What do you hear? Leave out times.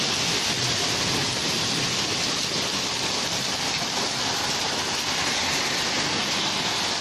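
Heavy rain hissing steadily on pavement.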